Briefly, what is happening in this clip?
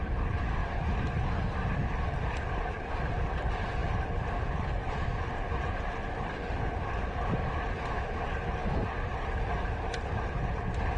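Wind buffeting the microphone while riding, over a steady drone from the moving vehicle that holds an even pitch throughout.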